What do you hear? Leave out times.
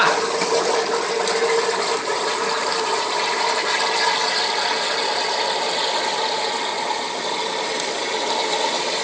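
Keyboard air-duster can held upside down, spraying its liquid propellant into a cup of water in a steady hiss, chilling the water into slush.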